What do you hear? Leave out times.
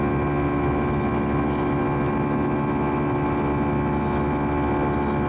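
Airbus A321's CFM56 turbofan engines in the climb after takeoff, heard from a window seat over the wing.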